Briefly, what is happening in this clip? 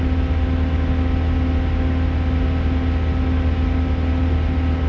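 JCB 541-70 telehandler's diesel engine running steadily, heard from inside the cab as a constant low hum.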